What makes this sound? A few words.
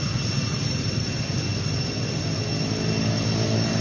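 engine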